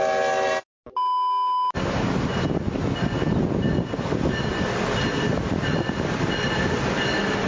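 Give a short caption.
Norfolk Southern diesel locomotive's air horn sounding a chord of several notes over the rumble of a passing freight train.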